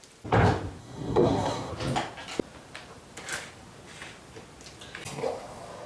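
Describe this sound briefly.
Handling noises.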